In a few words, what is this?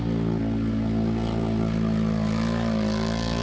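ATV engine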